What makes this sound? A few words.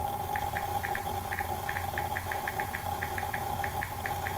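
phone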